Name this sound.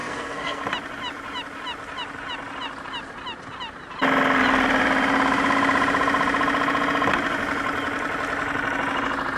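outboard motor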